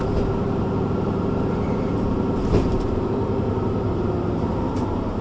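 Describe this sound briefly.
Mercedes-Benz Citaro C2 G articulated bus engine running, its note shifting up and down as the bus pulls and slows, with a steady thin whine and a few short knocks.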